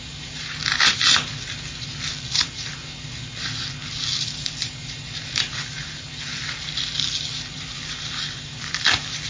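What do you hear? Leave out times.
A soapy foam kitchen sponge with a scouring pad being torn apart by hand.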